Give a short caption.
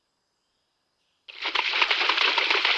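Bird calls in three parts.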